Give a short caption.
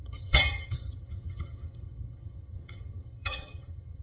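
Metal knife and fork clinking and scraping against a ceramic plate while cutting and eating fish fillet: a handful of sharp clinks spread out, with soft low knocks of handling between.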